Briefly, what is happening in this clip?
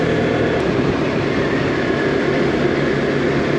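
Motorcycle engine running at steady cruising speed, with road and wind noise. The engine note changes abruptly.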